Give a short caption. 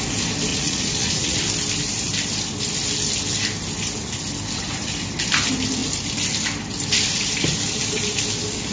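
Water running steadily.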